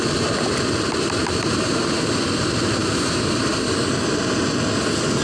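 Backpacking canister stove burning under a pot with a steady hiss. A few light clicks come about a second in.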